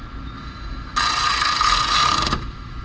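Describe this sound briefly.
Body-shop work noises over a steady high hum.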